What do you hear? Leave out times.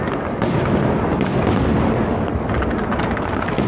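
Professional aerial fireworks display: shells bursting in quick succession, a dense barrage of sharp bangs over a continuous rumble.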